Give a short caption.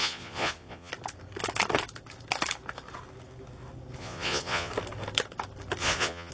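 Clear plastic toy bag crinkling and crackling as it is squeezed and worked by hand to free a small plastic figure. It comes in irregular rustles with a few brief lulls.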